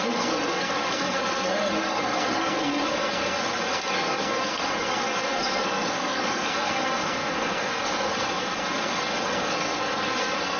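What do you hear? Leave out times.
Artificial rain falling steadily from above into a shallow pool of standing water, a continuous even hiss of drops splashing into water.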